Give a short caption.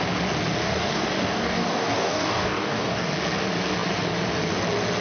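Several demolition derby car engines revving hard at once, their pitches rising and falling over one another without a break, as the cars push against each other with tyres spinning in the mud.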